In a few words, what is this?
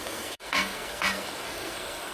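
knocking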